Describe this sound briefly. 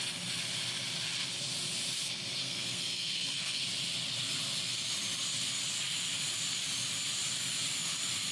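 High-speed dental handpiece whining as its bur cuts out an amalgam filling.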